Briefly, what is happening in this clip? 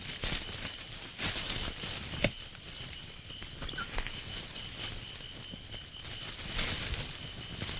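Crickets chirping steadily in a continuous high trill.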